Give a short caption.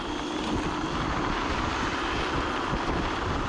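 Wind rushing over the microphone and road rumble from a Dualtron Thunder 2 electric scooter riding at speed.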